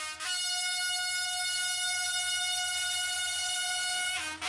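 Locomotive horn held in one long high blast, broken briefly near the start and again near the end by short lower notes, over the low rumble of the locomotive passing close by.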